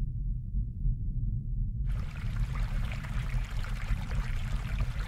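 A low steady drone, joined about one and a half seconds in by a steady fizzing, trickling hiss.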